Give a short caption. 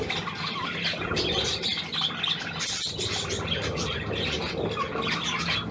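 A flock of budgerigars chattering without a break: a dense, steady mix of rapid squawks and chirps.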